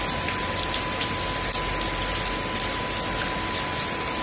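Steady rain falling, an even patter with a few sharper drop ticks. A faint steady whine sits underneath.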